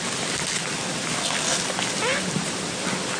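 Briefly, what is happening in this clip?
Puppies nursing, faintly heard.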